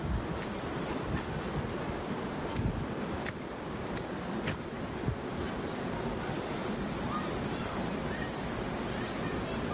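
Steady rushing outdoor ambience, with scattered faint clicks and a few brief faint high notes.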